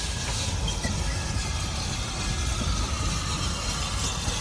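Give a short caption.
Small industrial saddle-tank steam locomotive, NCB No 10, moving off with its train, steam hissing steadily. It grows louder as the engine draws past.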